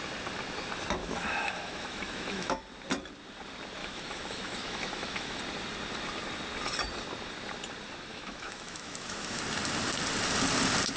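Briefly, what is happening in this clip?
Small pancakes of vegetable batter frying in oil in a nonstick pan.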